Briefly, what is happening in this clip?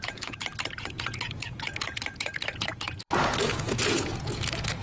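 Metal spoon beating egg yolks in a ceramic bowl.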